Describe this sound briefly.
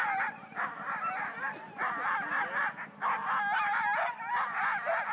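A team of Siberian huskies hitched to a sled gangline, many dogs barking, yipping and howling over one another without a break.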